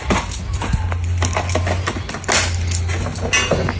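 Footsteps crossing grass onto concrete, with scattered small clicks and a sharp knock about two and a half seconds in, over a low steady hum.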